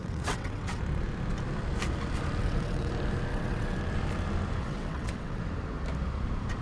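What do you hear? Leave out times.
Green coconut husk being torn off by hand: the fibrous husk gives sharp, irregular cracks and snaps as it splits.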